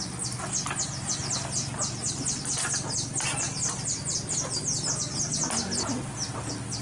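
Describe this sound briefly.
Metal spoon clinking and scraping against an aluminium stockpot while stirring a braised pig head in thick sauce, over a steady sizzling hiss.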